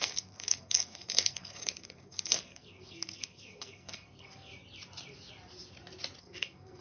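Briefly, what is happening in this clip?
Foil Pokémon card booster pack being crinkled and torn open.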